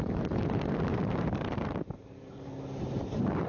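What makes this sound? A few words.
boat engine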